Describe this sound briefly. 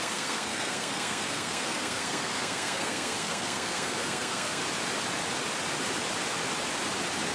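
Loud, steady rush of stream water pouring and splashing over boulders in small cascades.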